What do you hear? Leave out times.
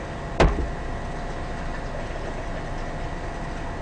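Steady low hum of room background noise with a faint steady whine.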